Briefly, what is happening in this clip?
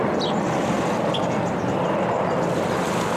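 Outdoor ambience of wind and water noise over a steady low engine hum.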